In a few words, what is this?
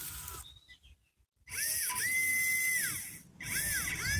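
RC bulldozer motor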